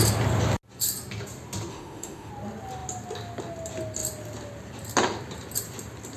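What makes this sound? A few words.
bangles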